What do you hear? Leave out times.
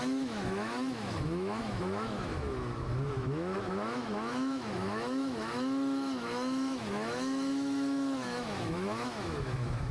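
Snowmobile engine revving up and down over and over as the rider works the throttle through deep snow.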